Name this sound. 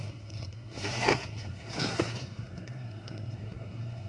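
plastic basin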